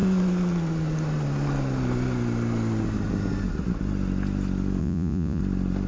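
Sport motorcycle engine slowing down with the throttle rolled off, its note falling steadily for about three seconds. About three and a half seconds in it settles to a steady low idle as the bike rolls on slowly.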